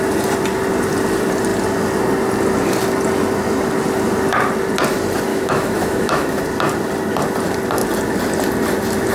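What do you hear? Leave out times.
A kitchen knife slicing seared steak on a wooden cutting board, with scattered taps of the blade and tongs against the board. Underneath are a steady frying sizzle and a constant hum.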